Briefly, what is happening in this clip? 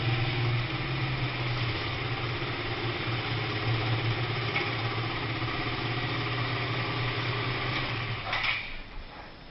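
Beta 200 trail motorcycle's engine running steadily at idle, heard close up from the bike.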